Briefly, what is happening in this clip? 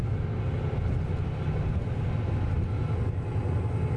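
Cabin noise of a Mitsubishi-engined medium bus driving at steady speed on the highway, heard from inside: a steady low drone of engine and road noise, with a few faint steady whining tones above it.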